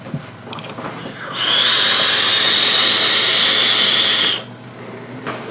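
A draw on a 454 Big Block rebuildable dripping atomizer (RDA): the fired coil and the air pulled through the airflow holes make a steady hiss with a high tone, starting about one and a half seconds in, lasting about three seconds and cutting off sharply.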